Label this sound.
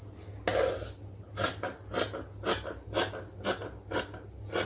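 scissors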